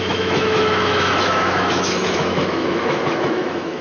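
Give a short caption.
Diesel-hauled train of DE10 diesel-hydraulic locomotives and 14-series passenger coaches passing by, its wheels clicking rapidly over the rail joints.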